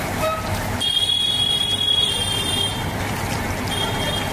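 Batter-coated tomato fritters deep-frying in a large iron kadai of oil, a steady sizzling hiss. A short vehicle horn honks near the start, and a high-pitched steady tone sounds for about two seconds from a second in and briefly again near the end.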